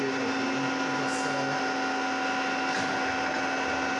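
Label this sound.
CNC lathe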